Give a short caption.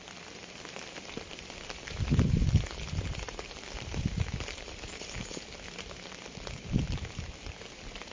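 Steady rain falling on a surface, an even patter of drops.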